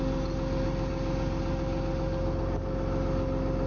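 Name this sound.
truck engine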